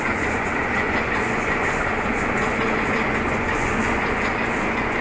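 A 1996 Khaitan Magnate 48-inch three-blade ceiling fan running at speed: a steady whir of blade air noise with a faint motor hum.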